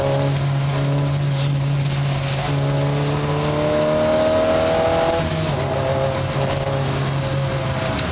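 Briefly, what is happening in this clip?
MG F's four-cylinder engine heard from inside the cabin, pulling hard on a rally stage.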